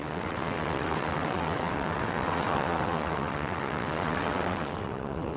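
Steady city-street noise with a low rumble, swelling slightly about two and a half seconds in; the higher hiss thins out about four and a half seconds in.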